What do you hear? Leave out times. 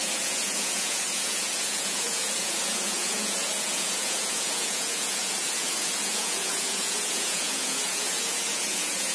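Waterfall.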